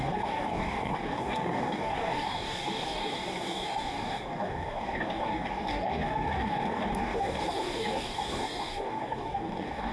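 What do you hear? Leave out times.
Underwater sound of scuba breathing.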